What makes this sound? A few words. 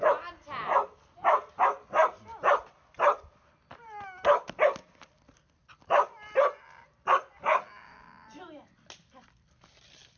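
dog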